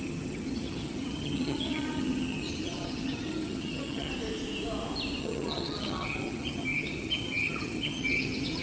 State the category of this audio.
Soundscapes > Nature